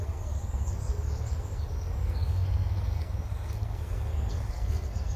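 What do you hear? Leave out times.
Woodland ambience: a steady low rumble with small songbird calls scattered through it, high and faint.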